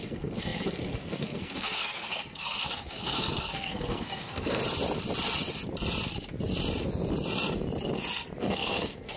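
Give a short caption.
Loud fishing-boat deck noise: an engine running as a steady low rumble, with water splashing against the hull, irregular knocks and scrapes, and men's voices calling out now and then.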